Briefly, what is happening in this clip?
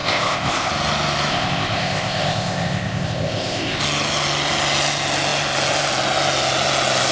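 Diesel John Deere pulling tractor running flat out under load as it drags a weight sled, a steady loud engine drone.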